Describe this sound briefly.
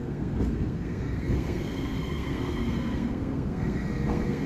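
Taiwan Railway EMU3000 electric multiple unit (twelve-car set EMU3021) pulling out of the station and accelerating past.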